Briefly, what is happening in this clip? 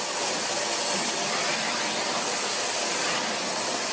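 Vacuum cleaners running steadily, a constant motor hiss with a faint whine, being passed over cats' fur; the first is a cordless stick vacuum.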